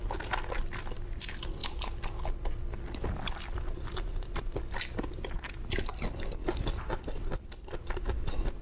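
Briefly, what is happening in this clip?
A person eating close to a lapel microphone: repeated bites and chewing of skewered food, with many short crunching snaps.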